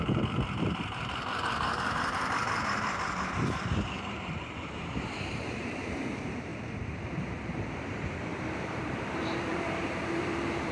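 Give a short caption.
City bus heard from inside while riding: engine running and road noise.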